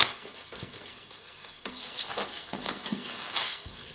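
Thin plastic wrapping bag rustling and crinkling as it is pulled up off a new air fryer oven, in uneven scrapes and crackles.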